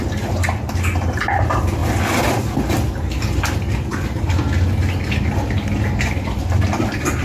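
Wild boar eating jackfruit: wet chewing and smacking with irregular small crunches and clicks, and a short louder burst of noise about two seconds in.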